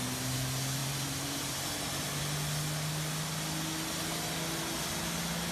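Loud steady hiss of a CO2 extinguisher blasting into the engine bay of a Dodge Ram's running Cummins diesel, with the engine note climbing slowly in steps as the revs rise.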